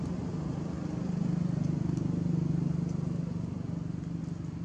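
A motor engine running steadily nearby, a low, even hum that swells a little in the middle, with a few faint ticks over it.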